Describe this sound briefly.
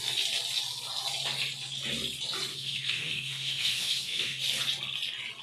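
Water from a handheld shower hose spraying onto a wet dog's coat: a steady hiss, with a low hum underneath.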